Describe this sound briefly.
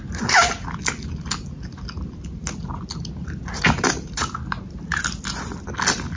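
Close-up eating sounds: biting into and chewing spicy garlic butter shrimp, with many short sharp crunches and crackles.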